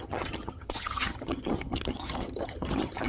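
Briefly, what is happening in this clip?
A person eating: chewing and biting food.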